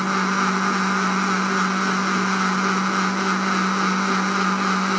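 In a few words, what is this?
blender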